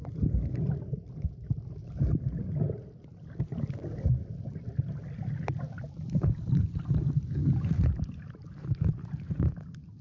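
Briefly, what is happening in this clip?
Water sloshing and rumbling around a submerged microphone while snorkelling, muffled and low, with irregular knocks and crackles as the swimmer moves through the water.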